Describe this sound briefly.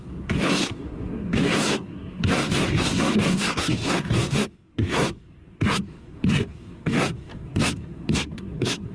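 Ice being scraped off a frosted car windshield in quick, irregular strokes, heard from inside the car.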